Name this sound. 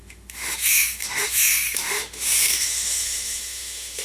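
toy car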